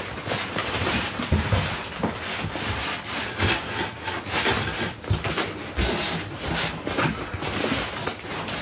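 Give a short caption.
Packaging being handled: a polystyrene foam packing shell rubbing and scraping against a cardboard box, with scattered knocks and rustles.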